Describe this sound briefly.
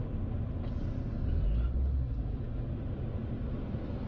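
Car cabin noise while driving slowly.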